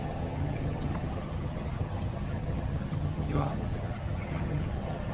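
Crickets trilling, a steady, high-pitched, faint drone over a low background rumble.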